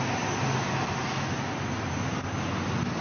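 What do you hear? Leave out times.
Steady road traffic noise: an even rush of passing vehicles over a low engine hum.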